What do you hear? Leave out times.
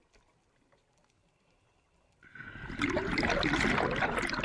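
Scuba diver breathing through a regulator underwater.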